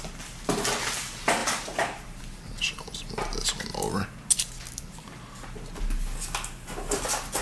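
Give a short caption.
Scattered rustling, crinkling and soft clicks of trading cards and card-box packaging being handled, over a steady low hum.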